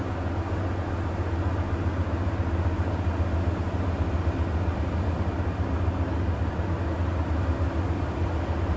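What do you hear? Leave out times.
Diesel freight locomotives approaching, a GE C40-8 in the lead.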